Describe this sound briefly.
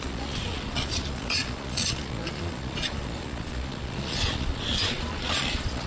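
Metal skimmer scraping and knocking against a cast-iron kazan while spreading rice for plov.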